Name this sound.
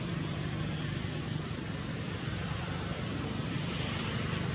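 background noise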